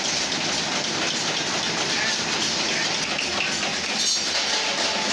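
Brush-making machine running, a steady fast mechanical clatter with no break.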